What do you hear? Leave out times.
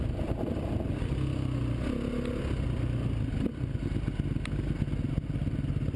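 Off-road trail motorcycle engine running under way on a rough dirt track, rising in pitch several times as it accelerates, with knocks and rattles from the bike bouncing over the ruts.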